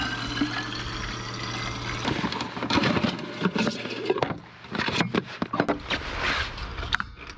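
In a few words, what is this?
fuel pouring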